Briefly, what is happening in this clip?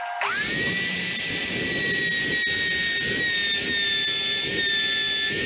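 Electric router starts with a rising whine and cuts a slot in a cast-iron brake disc, its pitch dipping and wavering as the bit loads in the cut.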